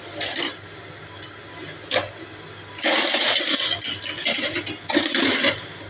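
Ceramic plates and dishes being handled on a kitchen counter: a knock at the start, then a few clinking, scraping bursts, the longest lasting about a second and a half.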